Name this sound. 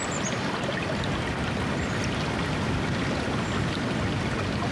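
stream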